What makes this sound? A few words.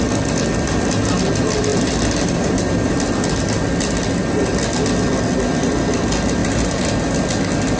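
welding arc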